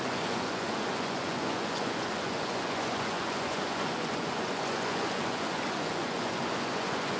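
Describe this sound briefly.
River water rushing steadily: an even, unbroken rush with no change in level.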